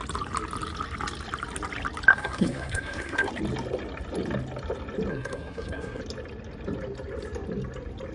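Water running from the hot-water tap of a CWAY water dispenser into a glass jar, the pouring tone rising slightly as the jar fills. A sharp tick about two seconds in, then uneven low gurgling.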